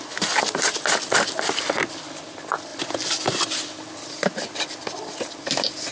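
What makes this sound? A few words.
plastic bottle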